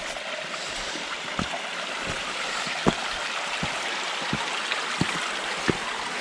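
Hiking footsteps on rock, a thump roughly every two-thirds of a second, over the steady rush of a small stream.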